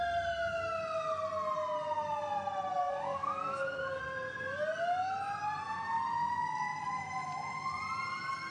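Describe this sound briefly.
Fire engine sirens.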